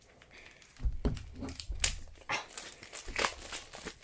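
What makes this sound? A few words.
plastic wrap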